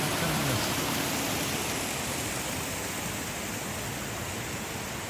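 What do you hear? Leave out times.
Steady rush of a small forest stream flowing over rocks.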